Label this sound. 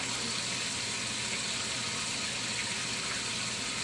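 water tap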